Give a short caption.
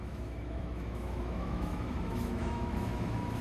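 MTR Island Line M-Train running out of a station, heard from inside the car: a steady low rumble of wheels and running gear.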